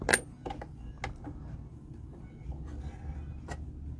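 A few small sharp clicks and taps, irregularly spaced with the loudest about a third of a second in, from hands working a sewing machine, over a faint low hum.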